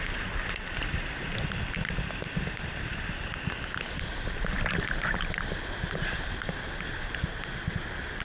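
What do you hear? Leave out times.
Stream water rushing over rock close to the microphone, steady with scattered clicks and knocks.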